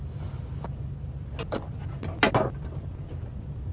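A few short knocks and clicks of metal parts as a miter saw's loosened fence is pivoted and a combination square is set against the blade, the loudest about two and a half seconds in, over a steady low hum.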